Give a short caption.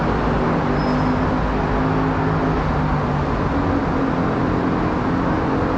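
Boeing 777-300ER jet airliner passing overhead, its GE90 turbofans making a steady rumble with a few low droning tones that drift slightly in pitch.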